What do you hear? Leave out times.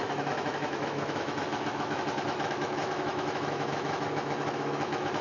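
Arctic Cat Wildcat 700 EFI two-stroke twin snowmobile engine idling steadily, its pitch shifting slightly a couple of times.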